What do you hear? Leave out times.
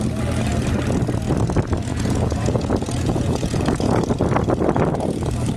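Piston-engined warbirds, Spitfires and Hispano Buchons with V12 engines, droning steadily.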